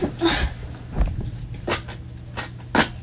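A few sharp clicks and knocks, the loudest a little after two and a half seconds in, as a painted glass jar is handled and lifted from the table, over a steady low hum.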